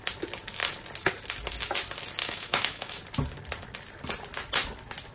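Thickened mushroom sauce bubbling in a saucepan: a steady run of small, irregular pops and crackles. There are a few louder knocks, and a low bump about one and a half seconds in.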